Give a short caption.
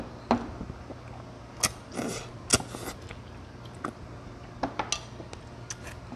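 A person eating medium-thick wheat noodles and pork broth: repeated short, loud slurps, with chewing and now and then sharp clicks of chopsticks on ceramic bowls. A steady low hum runs underneath.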